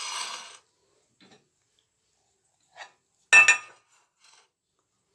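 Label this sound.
cooking pot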